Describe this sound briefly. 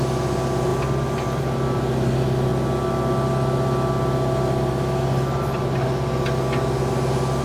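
Kubota KX057-4 excavator's four-cylinder diesel engine running steadily.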